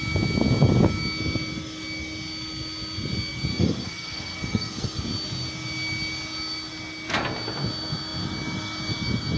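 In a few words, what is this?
equipment fans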